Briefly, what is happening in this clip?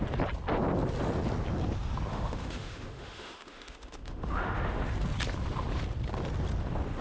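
Wind buffeting the microphone of a skier's helmet-mounted camera during a fast descent, heard as a heavy low rumble, with the hiss of skis cutting through snow.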